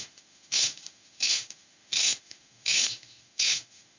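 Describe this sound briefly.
Pencil sharpener shaving a wooden pencil in short strokes.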